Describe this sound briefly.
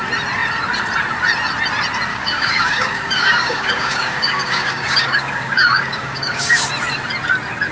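A large flock of geese honking and calling all together in a dense, continuous chorus.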